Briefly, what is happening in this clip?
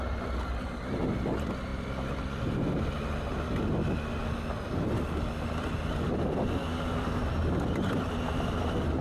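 Triumph Tiger 800's three-cylinder engine running steadily as the bike cruises on a gravel track.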